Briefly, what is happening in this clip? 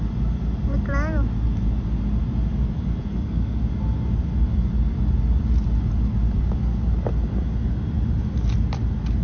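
Steady low rumble.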